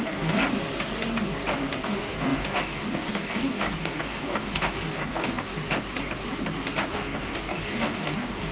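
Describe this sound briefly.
Epson Stylus Office BX300F inkjet printer printing a page.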